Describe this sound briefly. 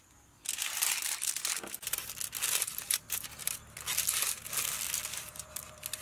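Aluminium foil crinkling and crackling in irregular bursts, with short pauses, as a foil-wrapped parcel is handled and unwrapped by hand.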